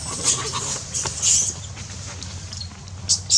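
Macaques squealing in short, high-pitched bursts during a scuffle, in three clusters, over a steady low hum.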